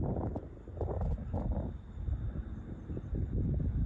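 Wind buffeting the microphone: an uneven low rumble that swells and drops in gusts.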